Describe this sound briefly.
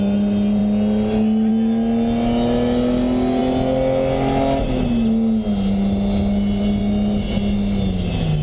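BMW E30 325is's 2.5-litre straight-six heard from inside the cabin while lapping a track.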